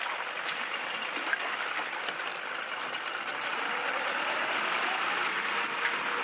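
Boat motor running steadily, then rising in pitch and loudness about three and a half seconds in as the boat takes up the tow line to pull the grounded boat off the sand.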